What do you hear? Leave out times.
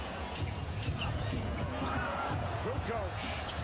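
Basketball game sound from an arena broadcast: a steady crowd din with a ball dribbling on the hardwood and short sneaker squeaks.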